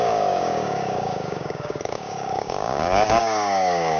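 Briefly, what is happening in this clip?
Stihl 070 two-stroke chainsaw.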